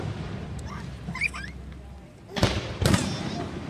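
Fireworks display: a low rumble, then two loud booming bursts about half a second apart near the end.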